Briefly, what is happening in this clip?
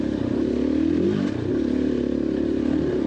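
KTM 500 XCF-W dirt bike's single-cylinder four-stroke engine running while ridden off-road, its pitch rising and falling as the throttle opens and closes. A few knocks and rattles sound over it.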